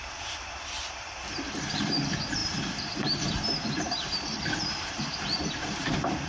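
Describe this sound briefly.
Soft rustling and light clicks of hands placing cut vegetables on a metal baking tray.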